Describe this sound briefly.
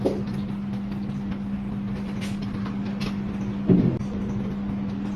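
Metal jigging lures clicking and tapping against each other and against the fingers as they are picked up and handled.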